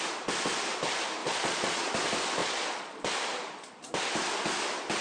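Handgun shots fired in a rapid string, roughly one to two a second, each a sharp crack followed by a fading echo.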